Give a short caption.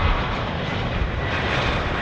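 Airliner engines running, a steady broad roar with a faint high whine over it, heard across the airfield.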